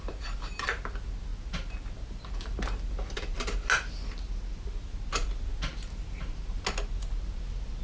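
Scattered clicks and knocks of a Homelite chainsaw's chain-brake lever and plastic housing being worked by hand while the brake is checked for binding, with one sharp, loud click about three and a half seconds in.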